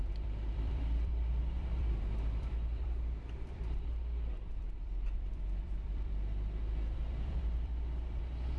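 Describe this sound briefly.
Scania N230UD OmniCity double-decker bus heard from inside while driving.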